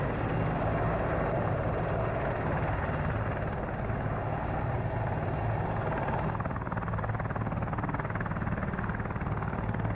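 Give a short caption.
Bundeswehr CH-53G twin-turbine heavy transport helicopter hovering low, its rotor and engines making a loud, steady noise with a strong low beat.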